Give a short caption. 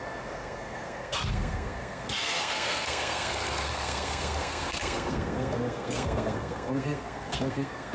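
Colour-mark panel cutting machine running with a steady hum and a faint whine, and a few light clicks.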